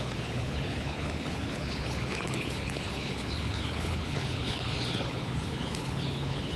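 Outdoor ambience: a steady low hum with faint bird chirps, and a sharp click about two and a half seconds in.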